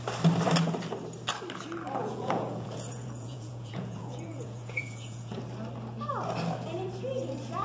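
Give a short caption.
Indistinct voices.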